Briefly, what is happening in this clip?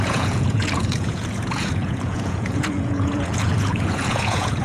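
Steady wind buffeting the microphone over a choppy sea, with scattered splashes as a multi-hook line loaded with Indian mackerel is hauled up through the water beside the boat.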